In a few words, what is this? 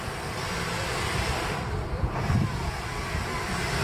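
steam locomotive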